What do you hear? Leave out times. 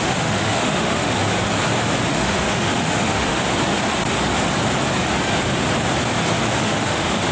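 Flooded, silt-laden mountain river rushing in spate: a steady, unbroken noise of fast water.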